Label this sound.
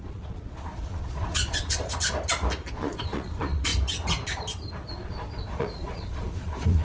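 puppy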